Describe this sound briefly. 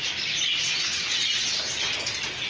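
Many caged budgerigars and cockatiels chirping and chattering at once: a dense, continuous chorus of short, high calls.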